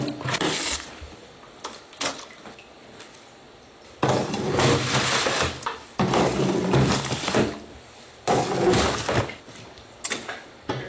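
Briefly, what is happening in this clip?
Wet handling of slimy eel mass pulled out of a steel drum by hand and dropped into plastic basins on a steel table. It comes in several bursts of squelching, splashing and knocking, one of them mostly a hiss.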